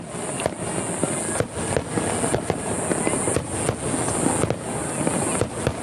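Fireworks display: aerial shells bursting overhead in a rapid, irregular string of sharp bangs, about two a second, with a continuous noisy rumble between them.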